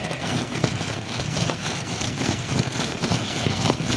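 Freshly roasted litti dough balls tumbling and knocking together inside a cotton gamchha towel as it is shaken, with the cloth rustling: the shaking knocks off the cow-dung ash from roasting. The knocks and rustles are soft and irregular and keep going without a break.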